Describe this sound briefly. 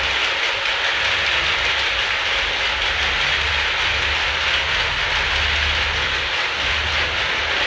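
HO-scale model passenger train rolling along the layout track, a steady hiss of small metal wheels on the rails with a light uneven rumble underneath.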